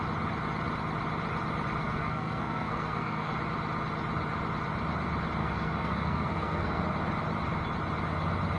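Cummins ISL inline-six diesel engine running steadily at the raised idle of a parked DPF regeneration, heard from inside the truck's cab.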